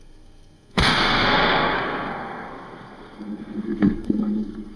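A single shot from a 20-gauge slug shotgun about a second in, echoing through the woods and dying away over a couple of seconds. A few sharp knocks follow near the end.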